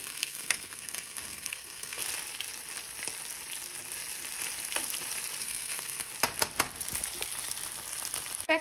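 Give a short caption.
Thin-sliced ribeye sizzling and crackling steadily as it fries in oil in a nonstick pan, the pieces being turned with metal tongs.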